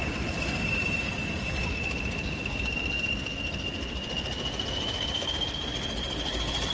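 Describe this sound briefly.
British Rail Class 20 'Chopper' diesel locomotive running through a station.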